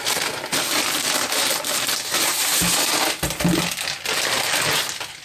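Plastic packaging crinkling and rustling as hands handle and unwrap a rolled diamond-painting canvas.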